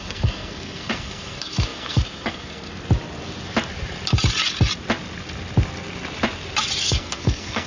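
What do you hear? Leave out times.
Onion-tomato masala sizzling in a metal pan over a wood fire.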